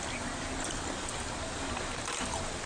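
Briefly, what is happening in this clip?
Eating sounds: chewing and fingers mixing soft khichuri on steel plates, with a few small sharp clicks.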